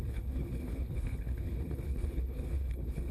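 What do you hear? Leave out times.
Wind buffeting and road rumble picked up by a bike-mounted action camera's microphone while riding a road bike on tarmac: a loud, steady low rumble.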